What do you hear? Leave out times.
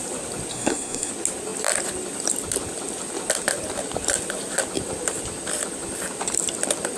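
A thin, brittle, layered stone slab being snapped and crumbled by hand, giving irregular sharp cracks and crackles with scattered louder snaps.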